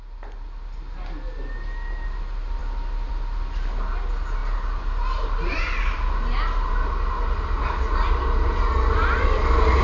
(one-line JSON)
{"title": "station de Vink langsrijdende sneltrein", "date": "2011-09-03 19:06:00", "description": "langsrijdende sneltrein, brommers\nfast rapid train coming along", "latitude": "52.15", "longitude": "4.46", "altitude": "4", "timezone": "Europe/Amsterdam"}